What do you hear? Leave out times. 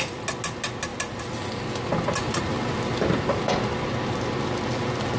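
Metal tongs clicking and tapping against a nonstick frying pan while an omelet cooks, over a steady hum.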